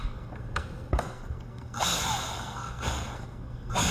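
Cordless drill driving the windscreen screws into a motorcycle's fairing in two short bursts about two seconds apart, with a small click about a second in.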